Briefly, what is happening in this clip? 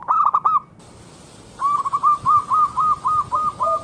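Zebra dove (perkutut) singing: a series of short, clipped cooing notes broken by fast runs of rapid notes, with a few lower notes in between.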